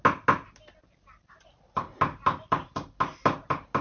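Knife chopping ponyfish flesh into a mince: rapid, even chops about four a second, breaking off for about a second near the start, then starting again.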